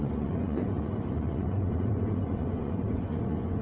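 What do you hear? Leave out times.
London Underground train running, a steady low rumble heard from inside the carriage.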